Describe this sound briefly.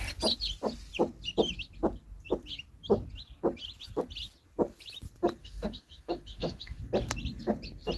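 Newly hatched chicks peeping constantly in quick short notes, while the broody hen answers now and then with soft, low clucks.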